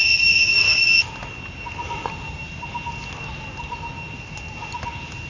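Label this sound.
cicada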